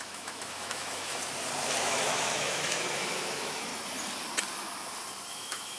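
A road vehicle passing by, its noise swelling to a peak a little over one and a half seconds in and then fading away, with a few faint clicks.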